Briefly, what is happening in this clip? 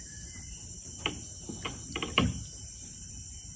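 Feet moving in shallow hot spring water make a few soft sloshes and splashes.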